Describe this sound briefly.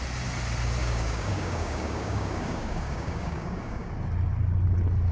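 Outboard-powered cabin motor boat passing on a river.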